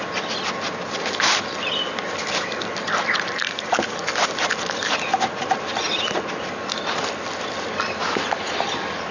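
Chocolate Labrador puppy licking and mouthing a small rubber Kong stuffed with cottage cheese, with irregular wet clicks and soft knocks as the toy shifts on the carpet under his nose and paws.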